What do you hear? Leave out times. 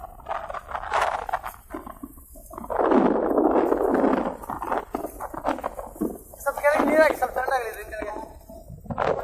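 Raised voices calling out over rough sea, with long surges of wind and water noise.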